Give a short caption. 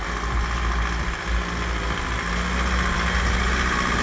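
Off-road 4x4's engine running steadily.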